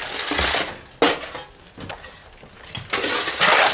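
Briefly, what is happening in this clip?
Hand tools scraping and clinking through loose stone rubble in irregular strokes.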